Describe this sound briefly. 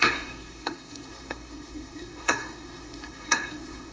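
A knife cutting an oat carrot cake in a glass baking dish, clicking against the glass: about six sharp, short taps at uneven intervals.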